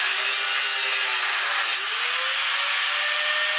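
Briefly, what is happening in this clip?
Angle grinder with a cutting disc slicing through the metal mudguard bracket on a motorcycle's rear frame. It runs continuously, its motor pitch sagging and recovering again and again as the disc is pushed into the cut.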